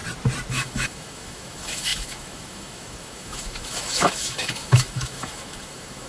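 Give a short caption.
Gloved hands handling and rubbing leather pieces on a glass work slab: scattered light taps and short rustles.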